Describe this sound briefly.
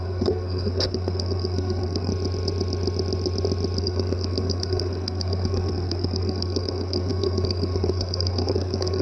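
Hard drive with a physically damaged disk assembly running.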